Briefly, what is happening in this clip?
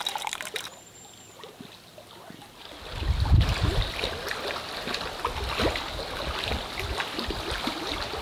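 Camp breakfast being made in metal cookware: a spoon stirring and scraping oatmeal in a small metal pot, and liquid poured into a metal mug and stirred.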